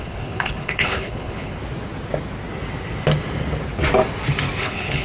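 Handling noise at a fly-tying bench as a small super glue bottle and tying materials are handled: a few sharp clicks and taps about half a second in, another tap and a cluster of clicks a little later, then soft rustling.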